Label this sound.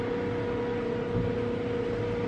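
paper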